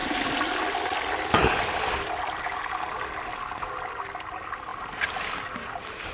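Boil liquid pouring out through the holes of a lifted perforated stainless steel strainer basket into the stock pot below, a heavy stream that thins toward a trickle. A brief knock about a second in.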